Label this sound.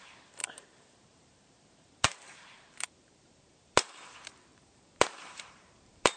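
revolver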